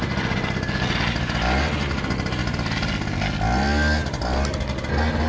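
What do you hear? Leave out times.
120cc stroker two-stroke Honda Elite scooter engine revving hard under acceleration, its pitch climbing in about four separate pulls and dropping back between them.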